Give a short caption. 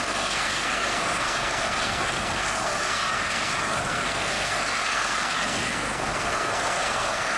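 Air ambulance helicopter, a twin-turbine Eurocopter AS365 Dauphin with a shrouded Fenestron tail rotor, running with its rotors turning, a steady high turbine whine over the rotor noise.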